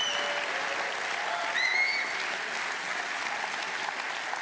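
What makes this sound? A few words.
audience applause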